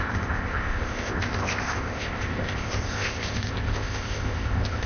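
A sheet of paper being folded and creased flat by hand: soft scattered rustles and crinkles of the paper under the fingers, over a steady low hum.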